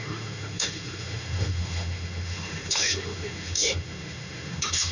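Metal spatula stirring and scraping chopped banana heart around a metal wok, with four short sharp scrapes against the pan over a steady low hum and faint sizzle of the frying food.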